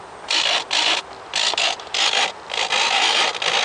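Handling noise: irregular scuffing and rubbing as the hand-held foam-board jet and camera are moved about. It comes as a few short bursts, then a longer run near the end.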